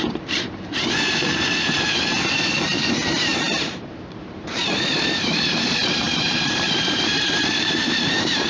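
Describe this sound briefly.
Lego Technic bulldozer's electric motors and gear train whining as it is driven by remote control. It goes in stop-start spurts.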